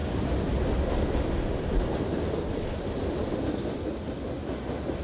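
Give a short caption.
Freight train rolling past, its steel wheels clattering over the rails in a continuous clickety-clack.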